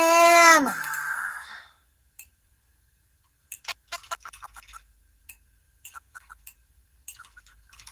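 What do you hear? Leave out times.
Computer mouse clicking in scattered runs.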